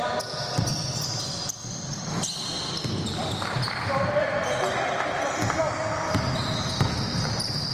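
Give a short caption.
A basketball bouncing on a hardwood gym floor during play, with players' shouts and calls ringing in a large, echoing hall.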